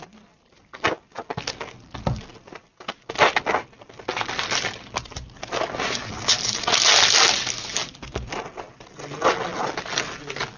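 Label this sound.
card pack wrapper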